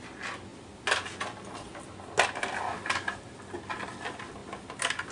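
Small metal screws clinking and rattling as they are handled, an irregular string of light clicks.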